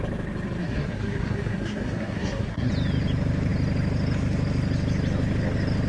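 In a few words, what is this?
vehicle engine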